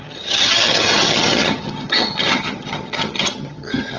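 Carpet being cut with a sharp blade at the wall edge: a rasping cut about a second long, then a run of sharp clicks and snaps as the carpet is worked along the wall.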